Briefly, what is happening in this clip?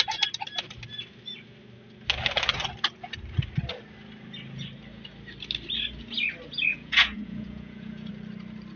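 Pigeons flapping their wings in several short, loud flurries, with quieter gaps in between.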